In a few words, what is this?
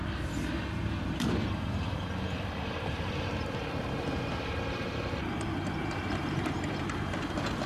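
aircraft engine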